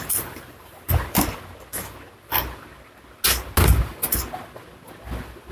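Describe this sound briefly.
Unboxing handling noise: the white protective wrapping rustling and crinkling as an Acer One 10 tablet and its keyboard dock are lifted out of a cardboard box, in irregular bursts. A few sharp knocks of plastic against cardboard come through.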